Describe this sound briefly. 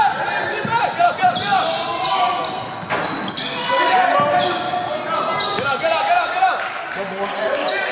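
Basketball being dribbled on a hardwood gym floor during play, with indistinct players' voices echoing in the large hall.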